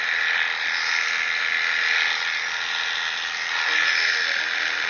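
Cordless electric pet clipper running steadily, trimming the fur around a cat's paw.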